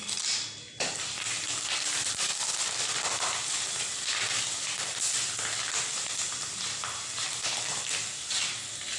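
Dried potato chips frying in hot oil in a wok. A sharp sizzle starts about half a second in, when the chips go into the oil, and keeps on, with clicks and scrapes from a slotted spatula stirring them.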